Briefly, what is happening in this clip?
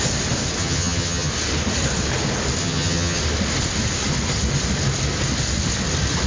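Freight train tank wagons rolling past close by: a steady, even noise of steel wheels running on the rails.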